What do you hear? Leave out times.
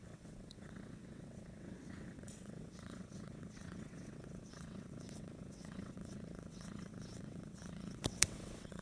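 Calico kitten purring steadily while being stroked, a faint low rumble that pulses in and out with her breathing.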